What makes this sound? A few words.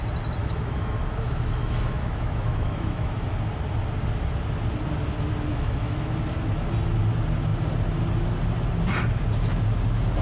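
truck engine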